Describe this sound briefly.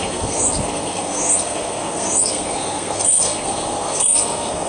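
A bird calling.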